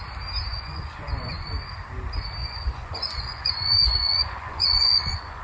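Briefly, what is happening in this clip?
Small birds calling.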